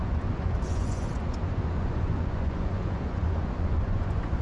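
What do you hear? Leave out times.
Steady low rumble of rushing tailwater below a dam.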